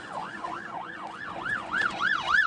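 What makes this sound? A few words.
police siren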